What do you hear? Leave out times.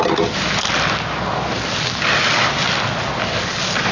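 Hands digging and raking through dry crushed concrete rubble and grit in a plastic tub: irregular gritty crunching and scraping, in short bursts.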